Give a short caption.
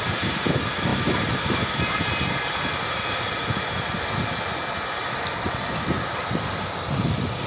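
Tube well's pump engine running steadily, with water rushing from its outlet pipe into the tank.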